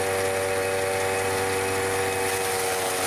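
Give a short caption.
A small diesel engine driving a farm trash cutter (crop-residue shredder) runs steadily at high speed while green plant material is fed through it, its pitch dipping and recovering slightly now and then.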